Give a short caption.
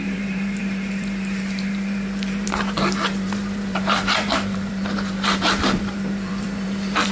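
Kitchen knife cutting raw chicken breast on a plastic cutting board: scattered knocks and taps of the blade against the board, over a steady low hum.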